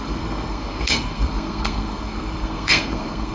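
Two sharp clicks, about a second in and about three seconds in, with a fainter click between them, over faint room noise.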